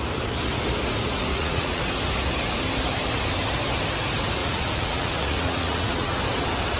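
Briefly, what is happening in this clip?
Steady, even rushing noise with no distinct sounds in it.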